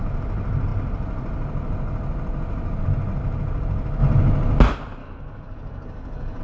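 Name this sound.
airsoft launcher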